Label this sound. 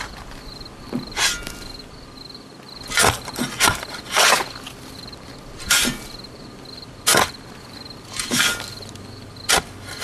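clicks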